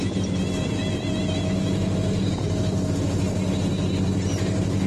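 Charter boat's engine running steadily under way, a continuous low drone. A thin wavering high tone rides over it for the first two seconds or so.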